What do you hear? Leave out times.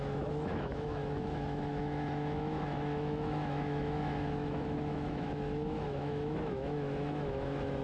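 Off-road dune buggy's engine heard from on board, running hard at speed with its pitch shifting as the throttle changes.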